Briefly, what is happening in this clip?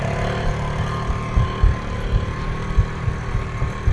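Quad (ATV) engines running steadily while riding across beach sand, with a faint wavering whine that rises and falls. Wind and bumps knock on the back-mounted action camera's microphone in frequent short low thumps.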